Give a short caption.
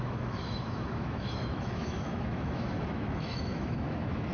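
Freight train of boxcars and tank cars rolling steadily past: a constant rumble of wheels on rail, with short high wheel squeals now and then.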